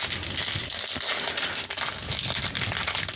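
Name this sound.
plastic wrapper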